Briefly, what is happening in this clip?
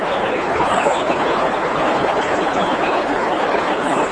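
Shallow river water flowing steadily over pebbles and rocks, with small birds chirping now and then above it.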